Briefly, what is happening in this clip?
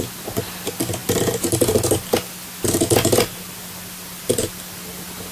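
Computer keyboard typing.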